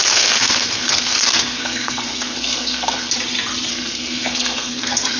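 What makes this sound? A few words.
plastic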